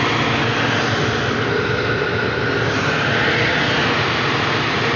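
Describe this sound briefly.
Gasoline pump dispensing fuel through the nozzle into a car's tank: a steady mechanical hum and rushing noise, with a car wash running close by.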